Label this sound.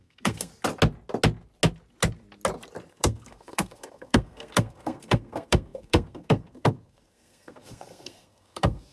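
hammer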